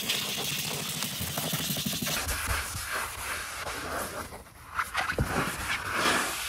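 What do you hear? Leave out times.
Cloth rubbing and wiping foamy shampoo cleaner across a car's interior trim panel: faint, irregular scrubbing strokes with a few small knocks.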